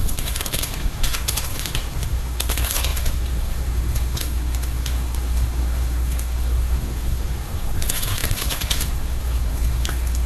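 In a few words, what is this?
keyboard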